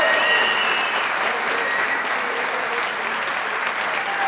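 Audience applauding, with a few calls rising over the clapping in the first second or so.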